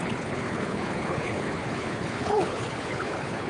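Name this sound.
ocean surf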